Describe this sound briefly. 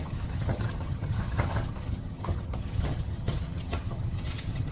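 Soil and potting mix being crumbled by hand from a sancang bonsai's root ball and falling onto a plastic sheet: scattered small ticks and rustles over a steady low hum.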